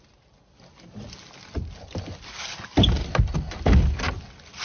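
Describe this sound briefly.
Plywood shed door with a metal latch being handled: a few light knocks as it opens, a quiet stretch.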